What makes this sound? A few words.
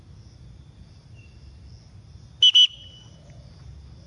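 whistle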